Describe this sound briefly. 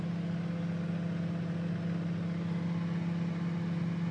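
Microwave oven running with a steady low hum.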